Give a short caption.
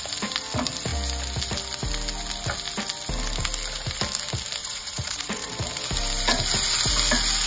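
Onion and bell pepper pieces sizzling and crackling in hot oil in a stainless steel pot, stirred with a wooden spatula.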